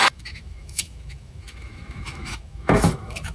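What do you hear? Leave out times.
Heat gun switched on, its fan spinning up with a rising whine into a steady blowing hiss.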